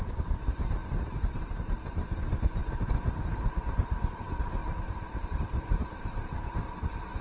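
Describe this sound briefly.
ALn 668 diesel railcar under way.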